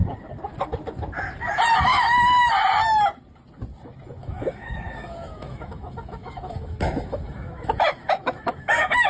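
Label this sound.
rooster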